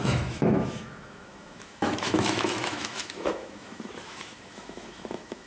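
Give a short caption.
Unpacking by hand: cardboard box and plastic wrapping rustling and crinkling, with scattered knocks and thumps as parts are handled and set down.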